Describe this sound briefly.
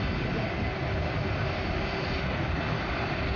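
Twin jet engines of a departing Boeing 767-200 freighter, a steady distant rumble as it climbs away.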